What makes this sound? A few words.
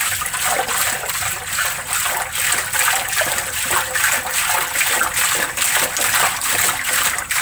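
pouring liquid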